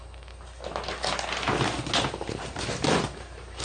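Plastic snack bags rustling and being handled as they are put away, with a single sharp knock about three seconds in.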